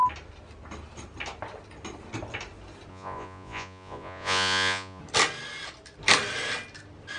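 A steady test-tone beep cuts off just after the start. Then the lug nuts on a Lexus IS200's front wheel are taken off: light clicks and knocks, then three short buzzing bursts of a power tool spinning the nuts loose, about a second apart.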